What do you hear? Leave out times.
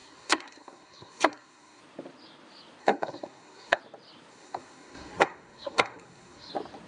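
Large cleaver-style kitchen knife cutting fresh carrots, knocking on wood: about six sharp knocks at an irregular pace, with lighter taps in between.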